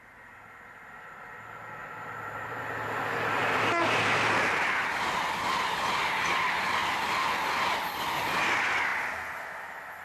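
High Speed Train (InterCity 125) with a diesel power car at each end running through a station at speed. The engine hum and the rush of wheels and air build over about four seconds, with one sharp click as the leading power car passes. The sound stays loud while the coaches go by, then fades away.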